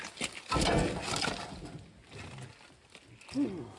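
A man grunting with effort as he heaves a log onto the bed of a portable sawmill. The loudest strain comes about half a second in, and a short falling grunt comes near the end.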